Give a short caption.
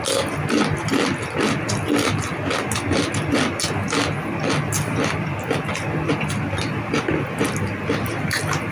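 Close-up eating sounds of two people chewing roasted chicken and crispy fried chicken skin: wet chewing, lip smacks and crunching.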